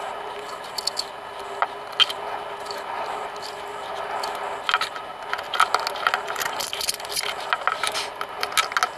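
Adhesive tape being peeled off a round headlight housing, with handling of the lamp: scattered crackles and scrapes, sparse at first and coming thick and fast in the second half.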